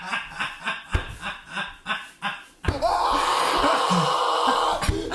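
Laughter in quick repeated bursts. After a sudden cut about two-thirds of the way in, a man's continuous crying wail takes over, louder and unbroken.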